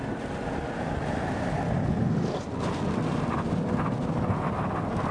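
Road and engine noise inside a car being driven hard and fast, with wind rushing past.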